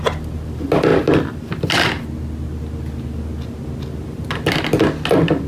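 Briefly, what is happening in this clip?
Small clicks and taps of hands handling a glue tube and a clear plastic dish lid while dispensing glue.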